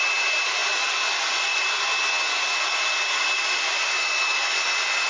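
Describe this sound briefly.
Handheld hair dryer blowing steadily, a constant rush of air with a thin high whine running through it.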